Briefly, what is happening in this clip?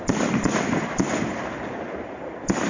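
Fireworks display.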